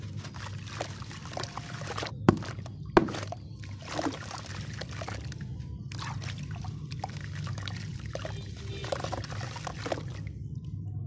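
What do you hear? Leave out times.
Dry red dirt crumbling in the hands and pouring into a tub of water: a hissing trickle of grains hitting the water.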